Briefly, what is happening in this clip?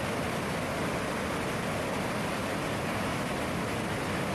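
Waterfall pouring as a curtain of water past the mouth of a rock cave, heard from just behind the falling water: a steady, loud rush of water.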